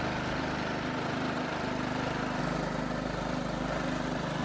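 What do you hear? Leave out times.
Small engine of a Third Lung hookah dive compressor running steadily, pumping air down the hoses to a diver.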